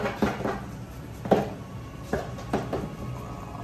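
A wooden rice paddle cutting and turning vinegared sushi rice in a wooden hangiri tub (shari-kiri, mixing the vinegar into the rice). Irregular sharp wooden knocks as the paddle strikes the tub, about seven in four seconds.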